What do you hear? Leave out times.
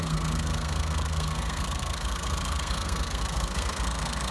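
Massey Ferguson 240 tractor's three-cylinder Perkins diesel idling steadily while the tractor stands still.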